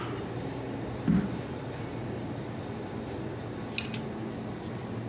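Steady café room noise, with a dull thump about one and a half seconds in and a quick clink of tableware about four seconds in.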